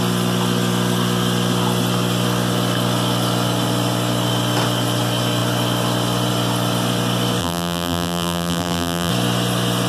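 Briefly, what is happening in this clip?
Aquarium equipment running: a steady, unchanging electrical hum with a faint hiss over it.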